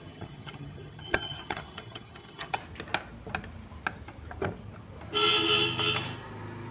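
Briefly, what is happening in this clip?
Light metal clicks and taps as the ceiling fan motor's cover and screws are handled.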